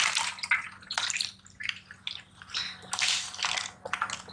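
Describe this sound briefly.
Wet, irregular squelches, drips and slaps as mud and live fish are shaken out of a PVC pipe trap into a perforated plastic basket, with the fish wriggling against the plastic.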